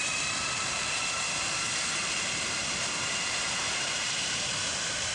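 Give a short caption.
Airbus A310's jet engines spooling up.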